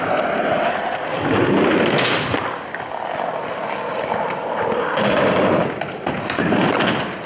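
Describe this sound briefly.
Skateboard wheels rolling over asphalt.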